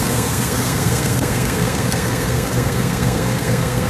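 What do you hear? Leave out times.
Roasted tomatoes sizzling in a hot saucepan over a steady low hum, with a couple of light clicks of a metal spoon against the roasting pan.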